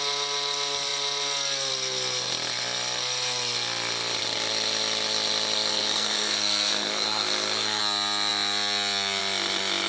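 Electric angle grinder running, its disc grinding down a fibreglass ridge on a boat deck, with a steady whine and a gritty hiss. The whine sags in pitch as the disc is pressed into the fibreglass, around one and a half to two and a half seconds in and again near the end.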